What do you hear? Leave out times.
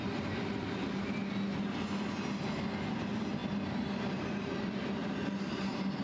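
Double-stack container train's well cars rolling past at steady speed: a continuous, even noise of steel wheels on rail with no let-up.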